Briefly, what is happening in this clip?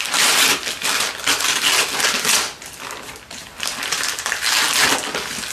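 Christmas wrapping paper crinkling and tearing as a present is unwrapped by hand, in irregular rustles and rips.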